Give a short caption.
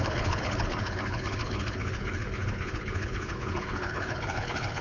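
Motor-driven metal meat grinder running steadily, its auger grinding frozen ice cream bars.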